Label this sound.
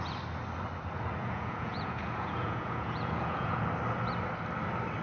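truck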